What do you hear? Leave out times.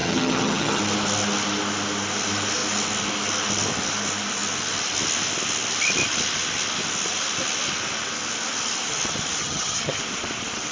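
Twin-engine turboprop at takeoff power.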